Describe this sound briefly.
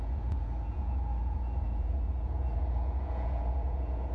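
Interior running noise of a MARTA rapid-transit rail car moving at speed: a steady, loud low rumble from the wheels and track, with a slightly wavering higher whine on top.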